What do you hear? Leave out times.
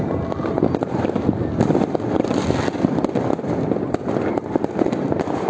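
Fireworks going off in numbers.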